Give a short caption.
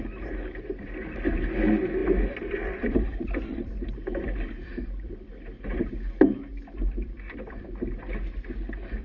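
Choppy river water slapping and splashing against a small boat's hull, with a steady low wind rumble on the microphone.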